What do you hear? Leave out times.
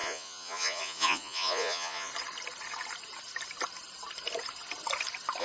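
Water splashing and lapping against a camera held at the surface while a person swims, with irregular splashes and drips.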